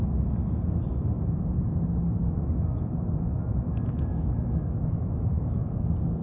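Steady low rumble of engine and airflow noise inside the cabin of an Airbus A350-900 descending on approach.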